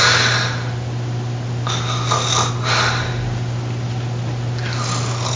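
A woman fake snoring: three quiet, breathy snores about two seconds apart, over a faint steady low hum.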